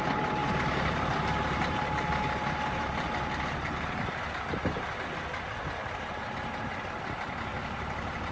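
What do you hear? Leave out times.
Caterpillar 1674 diesel engine in a heavy truck, idling steadily.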